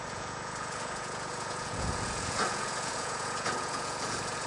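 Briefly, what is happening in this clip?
Small engine running steadily, most likely the motor of a kite-line winch, with a few short clicks.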